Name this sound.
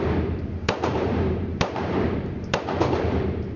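pistol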